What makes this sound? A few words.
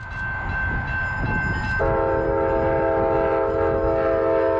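train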